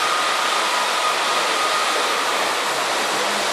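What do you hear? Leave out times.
Fountain water jets spraying with a steady, loud rushing hiss.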